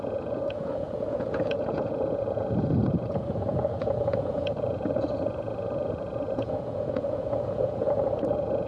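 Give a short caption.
Steady engine and road drone heard inside a moving double-decker bus cruising on an expressway, with a few faint clicks scattered through it.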